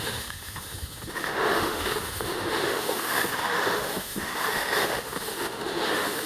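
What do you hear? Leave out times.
Hands stirring a tub of small freshwater snails mixed with groundbait, the shells rattling and crackling against each other in uneven swells.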